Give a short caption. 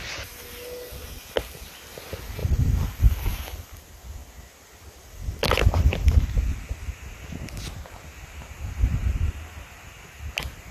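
Wind buffeting the microphone in uneven gusts, with rustling and a few sharp clicks.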